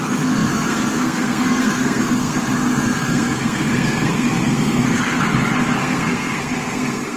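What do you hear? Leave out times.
Electric soy milk grinding machine running steadily, grinding soaked soybeans with water into soy milk.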